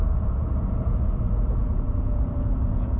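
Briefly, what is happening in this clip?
Semi-truck driving at highway speed, heard from inside the cab: a steady engine drone and road rumble, with a faint tone that slowly drops in pitch and a couple of brief clicks.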